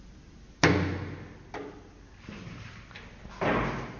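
Old elevator's door slamming shut with a sharp bang that rings on briefly, then a lighter click about a second later and another heavy thud near the end.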